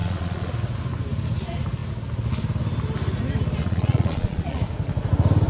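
An engine running steadily near idle, a low rumble, with faint voices over it.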